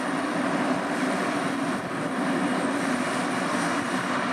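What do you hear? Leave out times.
Allison 250 B17C turboprop engine and propeller of a small aircraft running at taxi power, a steady turbine whine over propeller noise.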